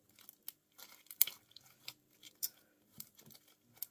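Blue homemade glue slime being squeezed and folded in the hands, giving off irregular sticky clicks and small pops, the sharpest about one and a half seconds in.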